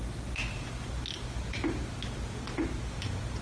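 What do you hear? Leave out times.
Geiger counter clicking at irregular, random intervals, about a dozen sharp ticks. Each tick is one particle detected from a strontium-90 beta source.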